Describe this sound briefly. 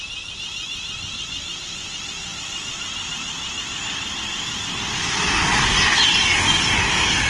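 Electric trains at a main-line station.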